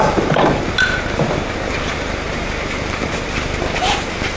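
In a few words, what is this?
metal frame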